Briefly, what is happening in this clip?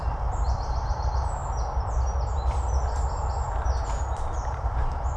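Footsteps and brushing through dense undergrowth over a steady low rumble of wind on the microphone, with many short, high bird chirps.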